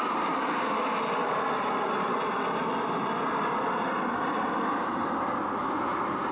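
A McDonnell Douglas MD-90-30's twin rear-mounted IAE V2500 turbofans at climb thrust just after takeoff: a loud, steady rush of jet noise as the airliner climbs away overhead.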